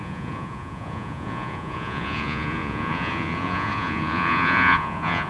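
Off-road motorcycle engines running on a motocross track, one engine's sound building over a few seconds to a louder peak and then dropping off sharply about five seconds in.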